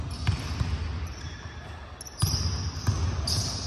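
Basketballs bouncing on a hardwood gym floor: a series of sharp thuds that echo in the big hall, with high squeaks in between.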